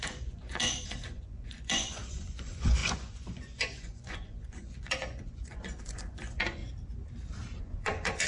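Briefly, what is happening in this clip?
Irregular sharp metallic clicks and ticks, some in quick clusters, as an Allen key turns a bolt on a cable-operated mechanical disc brake caliper during fitting and adjustment.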